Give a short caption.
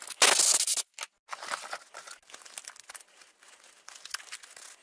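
A string of short, cut-together woodworking sounds. Hands handle and rub wooden blocks.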